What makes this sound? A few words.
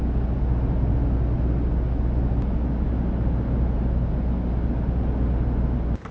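basketball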